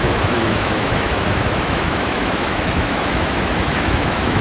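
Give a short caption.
Steady rain falling during a thunderstorm, an even hiss of drops striking concrete and foliage.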